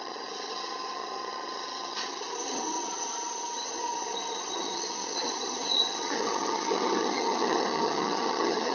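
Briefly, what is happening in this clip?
R68-series New York City subway train standing at the platform with a steady electrical hum.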